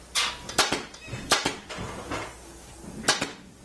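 Pneumatic upholstery staple gun driving staples into heavy fabric: four sharp shots at uneven intervals.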